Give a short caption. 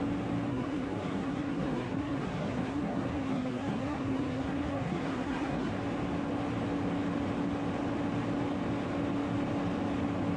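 Machinery running steadily.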